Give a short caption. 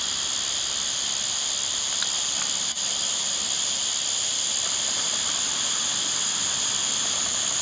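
Steady, high-pitched drone of insects from the bushland, unbroken throughout, over a low rumble.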